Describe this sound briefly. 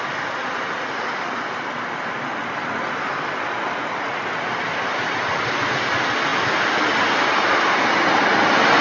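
Passenger trains running along the platform.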